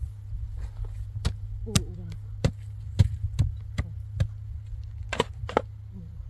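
A series of sharp, irregular knocks or strikes, about nine in all, the loudest a little past the middle, over a steady low hum.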